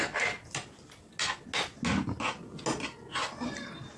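Metal spoons clinking and scraping against plates as two people scoop up and eat dahi puchka and dahi vada: a string of short, irregular clicks and scrapes.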